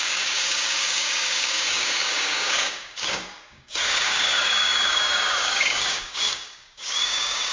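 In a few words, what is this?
hole saw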